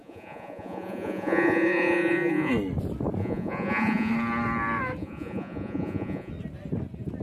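Cows mooing. A long, loud moo begins about half a second in and drops in pitch as it ends, and a second, shorter moo comes around three and a half seconds in.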